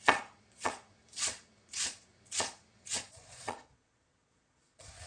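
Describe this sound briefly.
Kitchen knife cutting on a wooden cutting board.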